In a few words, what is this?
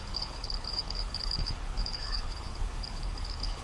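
insect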